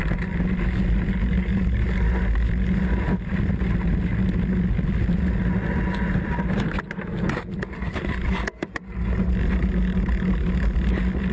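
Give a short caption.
Mountain bike riding fast downhill on a rough trail, heard through a bike-mounted action camera: a steady, loud rumble of tyre roar, wind on the microphone and frame rattle.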